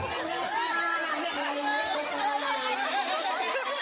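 A crowd of many voices talking and calling over one another at once, at a steady loud level.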